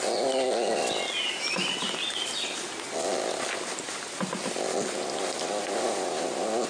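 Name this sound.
puppy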